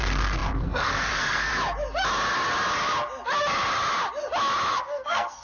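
A person screaming loudly over and over, a string of long screams of about a second each with short breaks between them.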